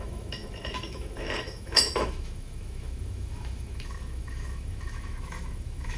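Small metallic clinks and taps of stainless steel bolts and washers being handled and fitted through a boat jackplate bracket by hand, with one sharp metal clack about two seconds in.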